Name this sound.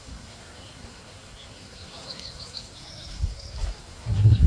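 birds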